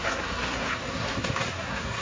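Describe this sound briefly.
Tractor engine running under load while it pulls a self-loading forage wagon, whose pickup and rotor draw a hay windrow in past the cutting knives.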